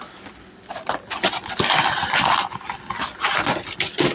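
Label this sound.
plastic packaging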